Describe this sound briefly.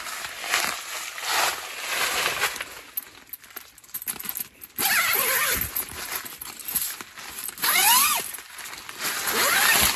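Tent zipper being pulled along a nylon tent panel in a series of strokes, with the fabric rustling.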